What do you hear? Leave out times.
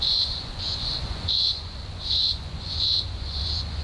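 Chorus of green grocer cicadas (Cyclochila australasiae) singing.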